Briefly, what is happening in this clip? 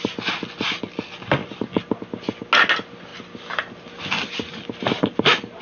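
Scattered knocks and clatters of dishes and kitchenware being handled.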